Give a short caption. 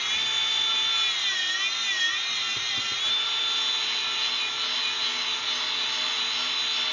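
Cordless DeWalt angle grinder with a paint-stripping wheel running against a rusty steel wheel rim.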